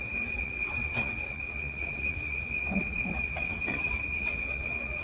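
Steady, unbroken high trilling of crickets at night, with a few light knocks of bowls and dishes being set down on a metal table.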